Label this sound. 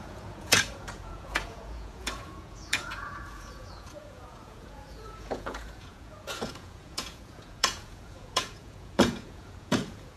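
hoe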